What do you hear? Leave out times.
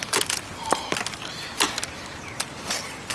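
Casström No. 10 Swedish Forest Knife trimming small twigs off a thin branch: irregular sharp cracks and snaps of the blade cutting through.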